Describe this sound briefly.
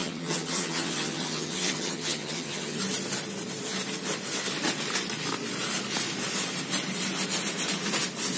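Cloth wiping over a fishing reel: steady, scratchy rubbing made of many small strokes.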